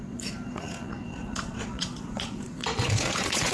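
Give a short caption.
Popcorn crunching: faint scattered crunches as it is chewed.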